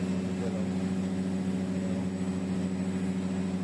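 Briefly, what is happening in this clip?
Propeller aircraft's engines and propellers droning inside the cabin on the landing approach, a steady pitched hum.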